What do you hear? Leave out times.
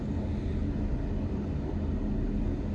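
Train running at speed, heard from inside the locomotive cab: a steady low rumble with a constant hum.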